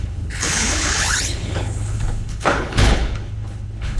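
A sliding glass door rolling along its track with a rising squeak for about a second, then a single sharp thump about three seconds in.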